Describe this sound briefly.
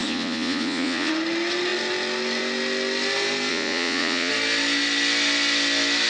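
Pickup truck's engine running at high revs under heavy load while pulling a weight-transfer sled.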